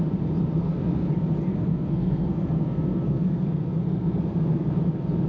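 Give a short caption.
Steady cabin drone inside an Airbus A320-214 on the ground before take-off, its CFM56-5B engines at idle with the air-conditioning hiss, a low hum and a thin steady whine running unchanged.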